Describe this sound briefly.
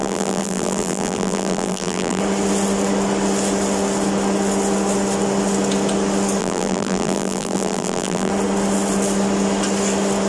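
Steady machinery hum, even and unchanging, with a few light metal clinks as a globe valve is dismantled by hand in a vise.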